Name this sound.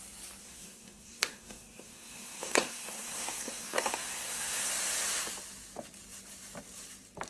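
knife chopping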